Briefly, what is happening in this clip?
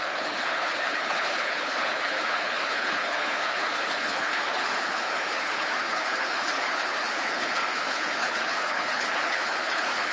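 Crop Power multi-crop thresher running while threshing maize: a loud, steady, even mechanical noise with no breaks.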